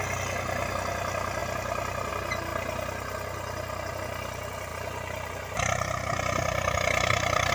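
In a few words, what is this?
tractor engine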